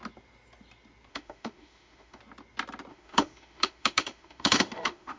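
Irregular sharp knocks and clicks from a hand tool prying and knocking at a piece that won't come loose during demolition, coming faster and louder about two and a half seconds in.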